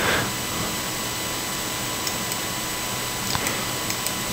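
A few faint computer mouse clicks in the second half, over a low steady hiss and electrical hum.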